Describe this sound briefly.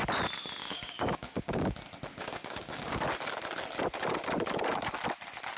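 Firecrackers going off.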